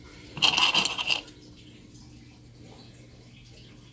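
Stone flakes and broken arrowheads clattering and crunching together in a bowl as a hand rummages for the next piece, one burst lasting under a second.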